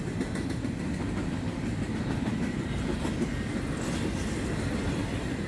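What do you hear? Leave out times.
Loaded double-stack container well cars of a freight train rolling past at steady speed: a continuous rumble of steel wheels on the rails, with clicks over rail joints.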